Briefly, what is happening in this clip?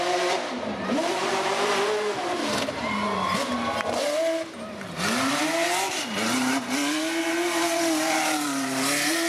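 Pickup truck engine revving hard and dropping off again and again as the truck is driven over rough dirt obstacles.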